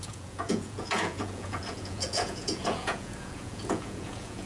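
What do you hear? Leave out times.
Irregular sharp clicks and knocks of a small hand tool, a screwdriver-style driver made from a socket extension, working a screw among the metal and plastic parts inside a car door's latch area.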